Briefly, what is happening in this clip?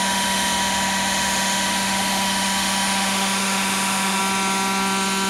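Large-scale radio-controlled Vario Schweizer model helicopter flying.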